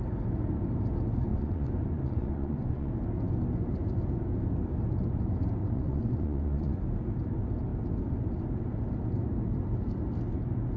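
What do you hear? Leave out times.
Car driving along city roads: a steady low rumble of engine and tyre noise.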